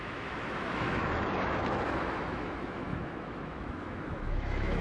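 A car driving past on an asphalt road, its tyre and engine noise swelling to a peak about one and a half seconds in and fading as it moves away. A low engine rumble starts near the end.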